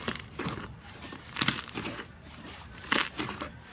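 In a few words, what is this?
slime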